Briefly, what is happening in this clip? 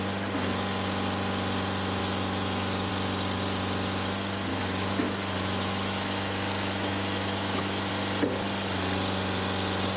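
Detroit Diesel 4-71 two-stroke diesel of a Dynahoe 200-4 backhoe-loader running steadily while the backhoe digs out a stump.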